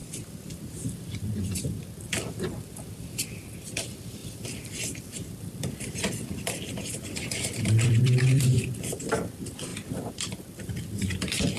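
Pokémon trading cards being handled: quick soft clicks and rustles as cards are flicked, shuffled and laid down one after another. A brief low voice-like murmur comes about two-thirds of the way through.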